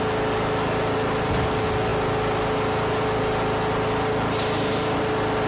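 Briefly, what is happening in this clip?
Riding lawn tractor engine running steadily as the tractor drives, a loud constant drone with a steady hum in it.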